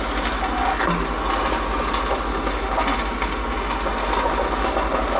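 West Bend Stir Crazy electric popcorn popper running, its stirring rod sweeping unpopped kernels across the heated plate: a steady rattling scrape with scattered small clicks over a low hum. The kernels are still heating and none are popping yet.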